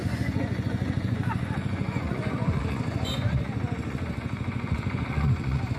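A small engine running steadily with an even low putter, under faint voices of onlookers.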